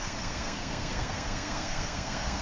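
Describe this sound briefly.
Outdoor forest ambience: a steady high-pitched insect drone, typical of cicadas, over a continuous low rumble.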